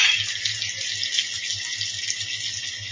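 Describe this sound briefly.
Breaded chicken burger patties sizzling and crackling in hot oil in a frying pan.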